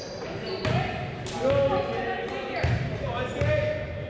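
A volleyball being struck about four times during a rally, sharp smacks echoing around a gymnasium, with players calling out between the hits.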